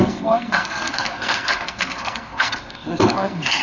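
Framed windows knocking and clattering against each other as they are tipped and shuffled through in an upright store rack: a run of sharp knocks, the loudest just after the start and another about three seconds in.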